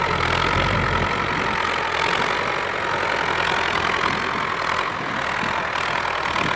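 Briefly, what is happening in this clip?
Ford 6600 tractor's diesel engine running steadily while the tractor ploughs dry soil.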